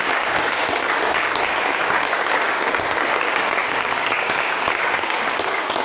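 Audience applauding: a dense, steady clatter of many hands clapping, starting to thin out near the end.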